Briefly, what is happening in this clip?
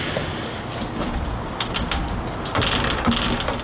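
Wooden front door being shut.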